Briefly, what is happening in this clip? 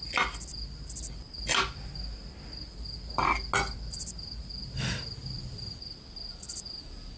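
Night insect ambience: crickets trilling steadily at a high pitch.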